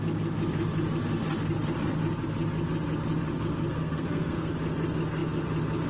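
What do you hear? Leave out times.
Chevrolet 283 small-block V8 idling steadily with an even, low drone.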